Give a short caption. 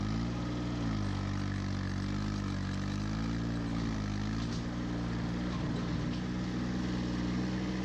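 Case 235 compact tractor's three-cylinder diesel engine running as the tractor is driven. Its speed sags and picks back up several times.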